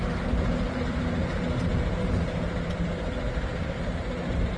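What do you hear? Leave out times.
Walt Disney World Mark VI monorail train running along its elevated beamway.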